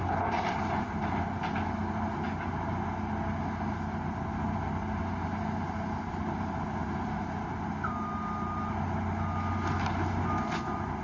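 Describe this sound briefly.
Hydraulic excavator's diesel engine running steadily under load while its bucket tears into a wooden house, with scattered cracks and crunches of breaking wood.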